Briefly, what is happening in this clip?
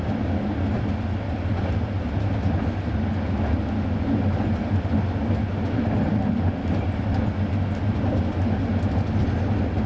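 Passenger train running along the track, heard from on board: a steady low rumble of wheels on rail with a few scattered clicks.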